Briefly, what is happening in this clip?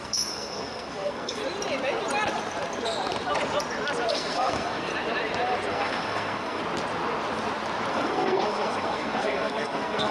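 Hard outdoor court ambience.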